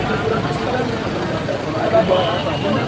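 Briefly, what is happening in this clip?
People talking in the background over steady city street noise.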